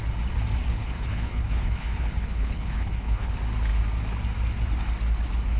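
Deep, steady low rumble and hum of a giant container ship passing close by, with wind buffeting the microphone.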